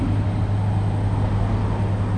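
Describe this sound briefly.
John Deere 470G track excavator's diesel engine running steadily while the bucket scrapes soil, with a few scattered knocks.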